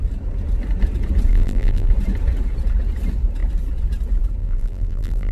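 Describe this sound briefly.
Car driving along a road, heard from inside: a steady low rumble of road and engine noise.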